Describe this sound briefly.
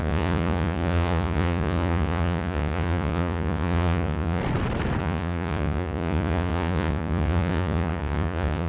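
Loud, steady wind rush on the microphone of a motorcycle at road speed, with the 1992 Kawasaki Zephyr 550's air-cooled inline-four engine and road noise running underneath.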